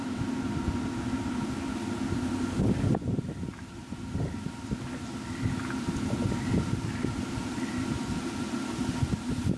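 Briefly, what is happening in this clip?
Wind buffeting the microphone.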